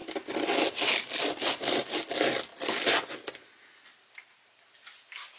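Serrated bread knife sawing through a crusty spelt toast loaf on a wooden cutting board: a quick run of back-and-forth strokes for about three seconds, stopping once the slice is cut through, followed by a few faint light taps.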